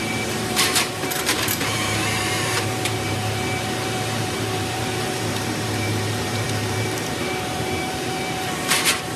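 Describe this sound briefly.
Twin ram baler with a 22 kW drive running steadily with a machine hum while baling reject plastic.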